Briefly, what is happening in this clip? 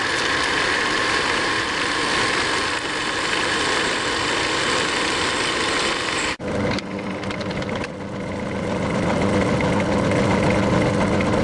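Metal-turning lathe running under power, cutting aluminium bar stock: a steady machine hum with a few held tones.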